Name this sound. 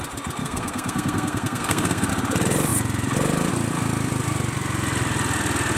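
cart engine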